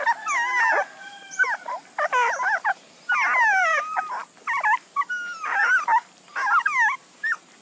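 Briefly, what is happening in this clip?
A litter of young puppies whimpering and squealing while they nurse: a near-continuous stream of short, high, wavering whines, several overlapping at once.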